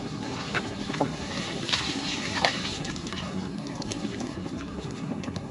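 Wind buffeting the microphone over open water, with small splashes and drips as a fishing net is worked over the side of a small wooden boat; a few sharper splashes stand out about half a second in and near the middle.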